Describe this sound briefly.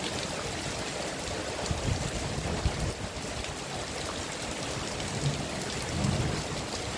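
Heavy rain falling steadily, an even hiss of drops on surfaces.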